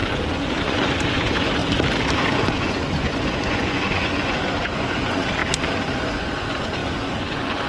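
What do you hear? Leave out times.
Steady rushing wind on the microphone and tyre noise from a mountain bike being ridden along a trail.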